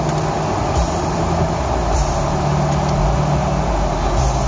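2011 Mitsubishi Eclipse Spyder GS's 2.4-litre four-cylinder engine running under throttle, heard from inside the cabin as the car is driven around on snow. Its pitch steps up and down a few times, each step with a short burst of hiss.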